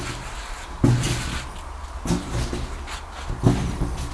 small tunnel under railroad with strange resonance, 35 meters long, 1,5 meter wide, at one end 3 meters high, other end 1.6 meters high. Slowly walking through the tunnel making noise. Recorded with binaural microphones (OKM).